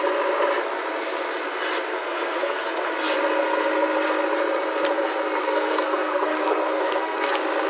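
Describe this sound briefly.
JCB 3DX backhoe loader's diesel engine running steadily under load while the backhoe digs and dumps soil, with scattered scrapes and clicks from the bucket and earth. The engine sounds thin, its low rumble cut off.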